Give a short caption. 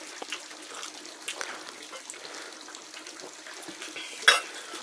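Kitchen clatter: scattered light knocks and clicks.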